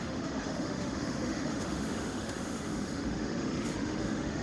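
Ocean surf breaking on the shore, a steady rumbling roar with no clear pitch.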